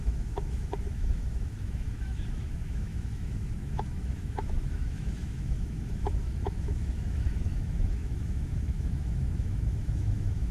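Outdoor ambience: a steady low rumble, with a few faint, short clicks scattered through it.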